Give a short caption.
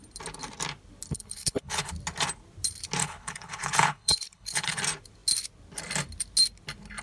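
Metal key blanks, many with plastic heads, clinking and jangling as they are pushed around and picked through by hand on a wooden table top. A few scattered clinks come first.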